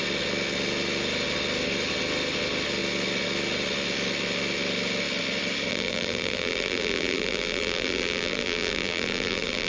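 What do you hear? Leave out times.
Zenoah G23LH 23cc two-stroke engine with a high-compression head kit, running at a steady idle through its chrome expansion-chamber pipe. It is freshly started on race fuel, and its idle air has just been adjusted.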